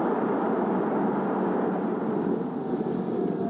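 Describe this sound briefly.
Jet airliner cabin noise: steady engine and airflow roar.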